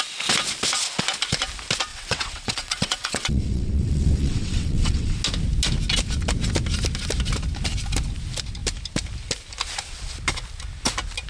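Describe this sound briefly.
Small snow shovel chopping and scraping into packed snow, a quick run of crunchy strikes.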